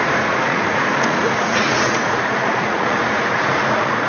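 Steady engine hum and road noise inside a moving car's cabin.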